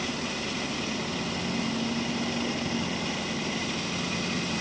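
Rice combine harvester's diesel engine running steadily, a constant low hum with a steady tone.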